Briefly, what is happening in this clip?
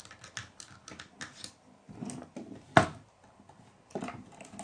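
Hard plastic K'nex parts clicking and knocking irregularly as a wheel is fitted onto its axle and pieces are handled on a wooden table, with a few louder knocks scattered among the small clicks.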